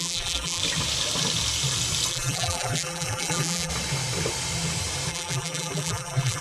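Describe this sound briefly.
Kitchen tap running steadily into a stainless steel sink, with a plastic cup held under the stream and filling with water.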